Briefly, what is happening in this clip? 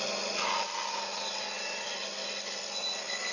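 A few soft pencil strokes.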